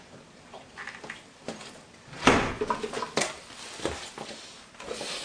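Knocks, clicks and rustling as things are picked up, handled and set down. The loudest is a knock about two and a half seconds in.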